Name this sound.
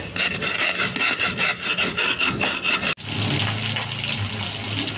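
frying oil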